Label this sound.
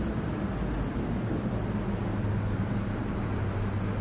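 vehicle engine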